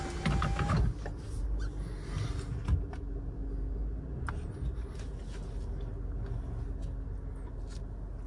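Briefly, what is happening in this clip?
Low, steady rumble of a car creeping and idling, heard from inside the cabin.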